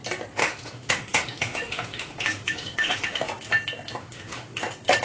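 A utensil beating raw egg mixed with onion and herbs in a plastic bowl: quick, irregular clicks and taps against the bowl, several a second.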